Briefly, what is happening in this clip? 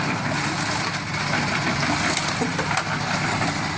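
Small engine of a portable concrete mixer running steadily, its drum turning and churning a gravelly concrete mix with a constant rattle.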